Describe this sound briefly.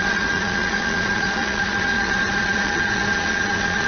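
10-inch Meade LX200GPS telescope's drive motors and gears slewing at full speed, a steady whine over a low hum. The gears are freshly greased and run a bit quieter for it.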